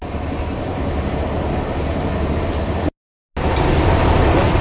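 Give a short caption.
Steady low rumble of a moving passenger train heard from inside the coach.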